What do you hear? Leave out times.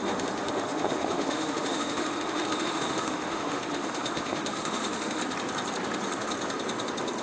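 Roundhouse Elsa live-steam garden-railway locomotive running under steam, its exhaust beating in a rapid, even chuff, with a few sharper clicks along the way.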